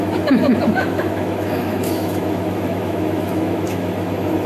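A steady low electrical hum, with a brief snatch of a voice about half a second in.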